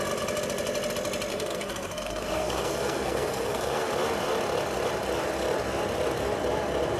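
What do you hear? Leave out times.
Backpack leaf blower's engine running steadily at high throttle, blowing out a trailer floor.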